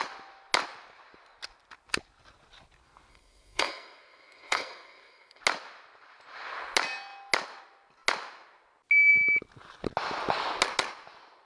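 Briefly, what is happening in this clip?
Strings of .45 ACP pistol shots from a Glock 21, mostly fired in quick pairs with a few pauses between groups. After some shots a hit steel target rings with a short metallic tone.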